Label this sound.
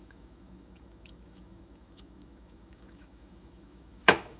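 pepper mill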